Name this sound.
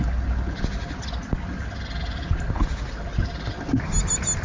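great tit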